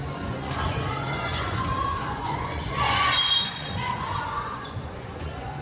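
Echoing gym noise at a volleyball match: players' voices calling out and a ball thumping on the hardwood court, with a louder call about two and a half seconds in.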